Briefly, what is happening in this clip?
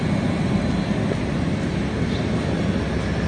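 Fan of a Qubo fume extraction unit running, a steady even rush of air with a low hum.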